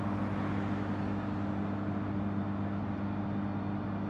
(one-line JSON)
{"title": "Frimmersdorf, Kraftwerk", "date": "2011-10-03 14:50:00", "description": "Frimmersdorf powerplant, sound of generators", "latitude": "51.06", "longitude": "6.58", "altitude": "71", "timezone": "Europe/Berlin"}